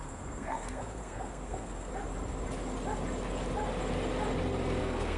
都蘭村, Donghe Township - Frogs and Dogs
Thunder, Frogs sound, Dogs barking, Mountain road at night
Zoom H2n MS+XY
Taitung County, Taiwan, 6 September 2014, ~18:00